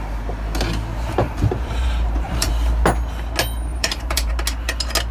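A 19 mm steel spanner clicking and clinking on the spindle nut of a bench polishing machine as the nut is tightened, a run of sharp, irregular clicks with the loudest about two and a half seconds in.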